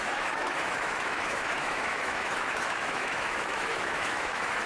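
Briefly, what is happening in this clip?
Concert hall audience applauding steadily.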